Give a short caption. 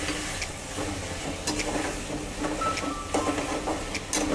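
A perforated steel skimmer stirring chopped onions, tomatoes and capsicum around a metal kadai, with irregular clinks and scrapes of the spoon on the pan. Under it is a light sizzle of the vegetables sautéing in butter.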